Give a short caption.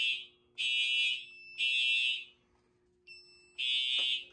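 Fire alarm horn sounding the evacuation signal in the temporal-three pattern, set off by a manual evac (drill) key switch: three short high-pitched blasts, a pause, three more, a pause.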